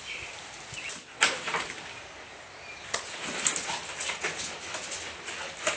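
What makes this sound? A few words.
dog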